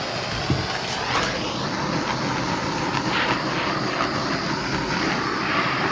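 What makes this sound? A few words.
gas torch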